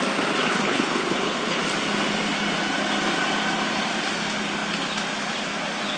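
Steady outdoor background hum with a faint low drone holding one pitch, unchanged in level throughout.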